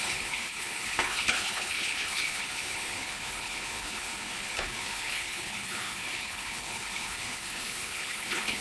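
Chicken pieces with onion and tomato sizzling steadily in oil in a stainless steel frying pan as they are stirred with a wooden spatula, which knocks against the pan a few times.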